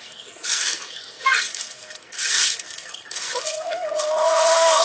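Metal rake scraped across hard dirt, gravel and wood chips in three strokes, the last one longer. Over the last stroke a long, held high call with a slight rise at its start is the loudest sound.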